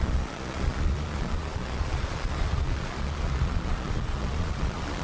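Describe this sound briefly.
Sea surf breaking and washing up a sandy, pebbly beach in a continuous rush, with a heavy low rumble of wind on the microphone.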